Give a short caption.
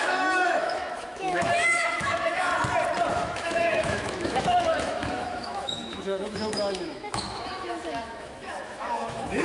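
Basketball dribbled and bouncing on a sports-hall floor during play, with players' and spectators' shouting voices and brief high sneaker squeaks, all echoing in the gym.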